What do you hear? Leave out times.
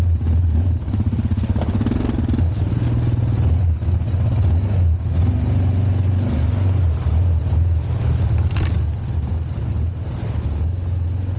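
ATV engine running steadily at trail speed, a loud low rumble, with a few sharp knocks as the machine rides over rough ground.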